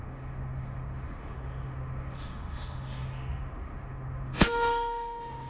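A single shot from an AEA 7.62 mm (.30) PCP air rifle about four seconds in: a sharp crack followed by a clear metallic ring that fades over about a second and a half.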